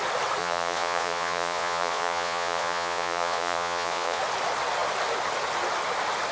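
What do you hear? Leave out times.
Shallow creek babbling over rocks: a steady, even rush of flowing water.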